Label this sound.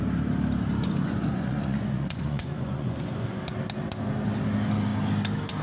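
hand tools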